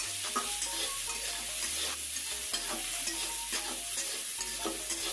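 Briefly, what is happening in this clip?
Steel spatula stirring and scraping chopped tomatoes, peas and green chillies around a steel kadhai.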